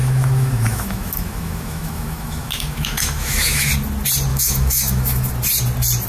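Tail cap of a Sofirn C8F aluminium flashlight being screwed onto the body: the threads rasp in short scrapes, about three a second. A few sharp clicks come just before, as the 18650 battery goes into the tube.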